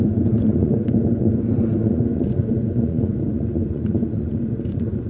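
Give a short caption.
Rocket engine heard from the ground as the rocket climbs away: a low, steady rumble with scattered crackles, slowly fading.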